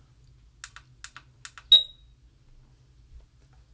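The setting button on a SadoTech RingPoint driveway alert receiver is pressed in a quick run of clicks, then the receiver gives one loud, short, high beep about two seconds in. The receiver's LED goes out, marking its exit from zone pairing mode.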